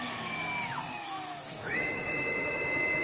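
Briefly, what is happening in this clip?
CNC router spindle and its dust extraction running while the router cuts acrylic, a steady whine over loud suction noise.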